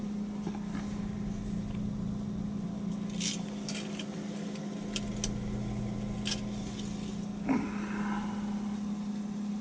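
Steady hum of a boat's air-conditioning system running, with a few light clicks of a metal dipstick being handled and wiped on a rag in the middle.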